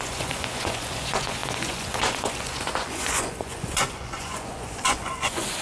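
Water poured from a watering can spattering onto quicklime in a sand pit, then scattered crackling as the quicklime slakes with the water and steams. Two sharp strikes of a shovel into the sand come in the second half.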